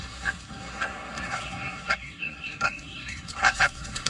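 Birds calling: a series of short calls, with a run of quick high chirps in the middle.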